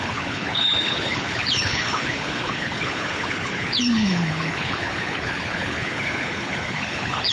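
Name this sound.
bird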